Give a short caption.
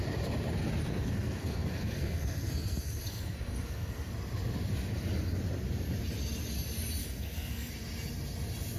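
Freight cars of a passing mixed freight train rolling by close to the track: a continuous heavy rumble of steel wheels on rail that swells and eases as autoracks, flatcars and tank cars go past.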